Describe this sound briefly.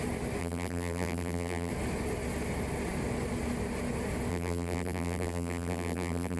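City bus engine idling with a steady low hum, heard from the driver's seat while the bus waits in a queue.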